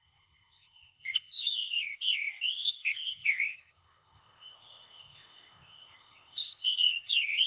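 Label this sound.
magpie-robin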